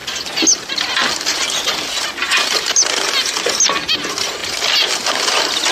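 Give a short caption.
Small caged birds chirping busily, a dense run of quick high chirps that sweep up and down in pitch.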